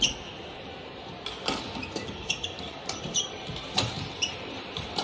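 Badminton rally: a series of sharp racket hits on the shuttlecock a second or two apart, the loudest about four seconds in, with short squeaks of players' shoes on the court.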